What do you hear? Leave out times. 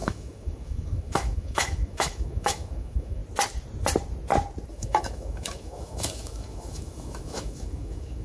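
Batoning kindling.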